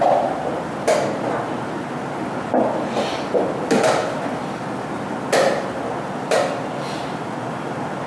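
Wooden chess pieces being set down on a wooden board and a chess clock's buttons being pressed: about seven short, sharp clacks at an uneven, quick pace, typical of blitz play.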